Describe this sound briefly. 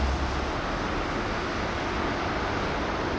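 Steady outdoor rumble and hiss, like road traffic.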